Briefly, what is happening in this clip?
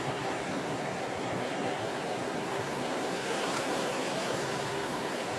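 River water rushing steadily over rocks.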